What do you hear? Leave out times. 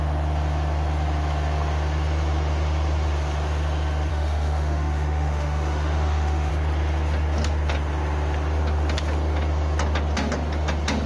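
Tractor engine running steadily at an even pitch.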